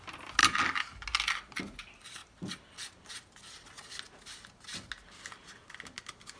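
Handling noise of an Alpine Type S tweeter being fitted by hand into a plastic adapter ring: irregular plastic scrapes and clicks with rustling of its wire leads, loudest about half a second in.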